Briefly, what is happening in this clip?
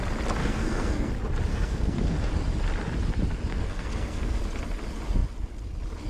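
Wind buffeting a GoPro's microphone on a fast mountain-bike descent, mixed with knobby tyres rolling over a dirt and gravel trail and the bike rattling over bumps. The noise is loud and rushing, with brief lulls a few times.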